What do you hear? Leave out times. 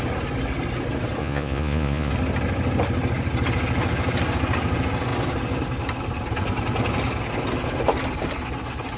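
Golf cart driving across a gravel lot.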